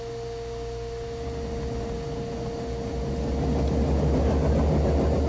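Cabin noise of a small propeller passenger plane rolling out after landing: a steady engine-propeller hum with a low rumble that swells about halfway through and then eases.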